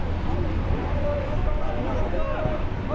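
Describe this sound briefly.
Players and coaches shouting short calls across a football pitch.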